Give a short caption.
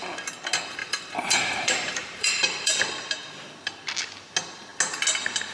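Small metal parts clinking and tapping together as a spacer and bolt are worked into place on a motorcycle engine crash-bar bracket.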